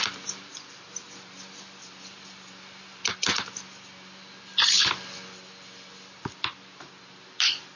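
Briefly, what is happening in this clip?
Paintbrush tapping in a plastic watercolour paint tray and brushing across paper: scattered short clicks and a few brief scratchy strokes.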